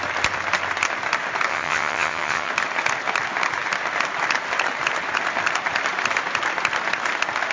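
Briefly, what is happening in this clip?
Football stadium crowd giving a sustained ovation.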